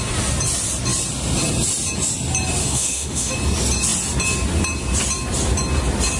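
Miniature tourist train running past, a steady low rumble with a regular clicking over it.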